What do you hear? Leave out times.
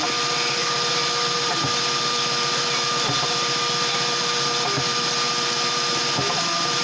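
Homemade 3D printer running a print, its motors giving a steady whine.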